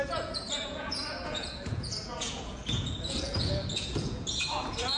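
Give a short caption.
Basketball bouncing on a gym floor during play, with players' shouts and calls between the bounces.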